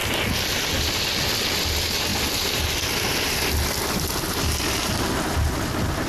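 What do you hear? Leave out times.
Heavy rain pouring down on a vehicle, heard from inside the cab: a dense, steady hiss with frequent irregular low thumps.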